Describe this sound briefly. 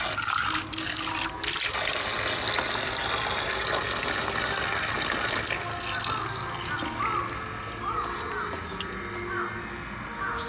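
A thin stream of water pouring from a dragon-head spout into a handheld ladle and onto stone: a steady splashing trickle.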